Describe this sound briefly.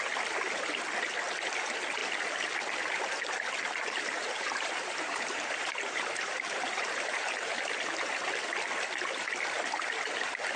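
River current trickling and splashing around stones at the water's edge, a steady, even flow with no pauses.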